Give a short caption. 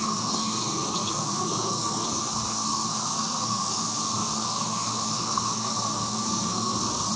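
Outdoor ambience of a steady high insect drone with scattered short chirps from American goldfinches feeding at the tube feeders.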